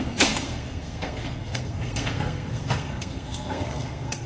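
Irregular metallic clicks and light knocks of hand tools on engine parts during a teardown, over a steady low hum.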